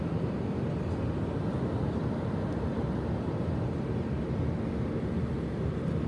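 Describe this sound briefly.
Jet airliner cabin noise in cruise, heard inside the cabin by the wing: turbofan engines and airflow make a steady, even low rumble with a faint constant hum in it.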